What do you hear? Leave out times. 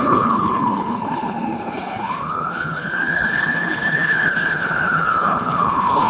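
Boston Fire Engine 10's mechanical siren wailing.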